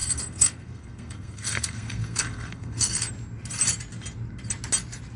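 Wire cage trap rattling and clinking in short, irregular jingles as it is handled to release a cat.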